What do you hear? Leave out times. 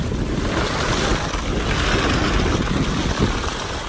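Wind buffeting the microphone while skiing downhill, with the hiss and scrape of skis sliding over groomed snow.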